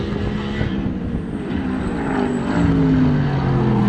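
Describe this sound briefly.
GT race car engines at racing speed, their notes rising and falling in steps through several gear changes.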